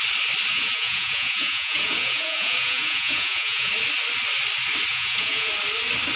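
Onion-tomato spice masala sizzling steadily in mustard oil in a wok as a spatula stirs it: the masala is being fried down (kasha).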